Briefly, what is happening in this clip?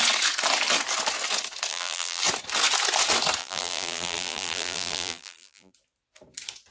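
Foam bead bricks crackling and crunching as they are squeezed and handled, in four long spells with brief pauses between them.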